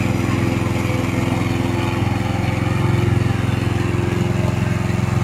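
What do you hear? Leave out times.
Gasoline engine of a tracked remote-control lawn mower running steadily under load.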